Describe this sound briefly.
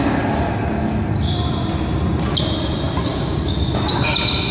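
Badminton doubles rally on an indoor court.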